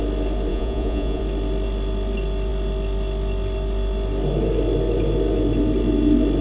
Sound effects > Objects / House appliances
Small hotel refrigerator motor
Small hotel refrigerator running. Recorded on an H2essential.
condenser, hotel, refrigerator, small